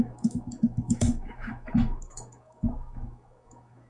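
Irregular clicks of computer keys, about a dozen spread over three seconds, with two louder ones about a second and two seconds in, then they stop.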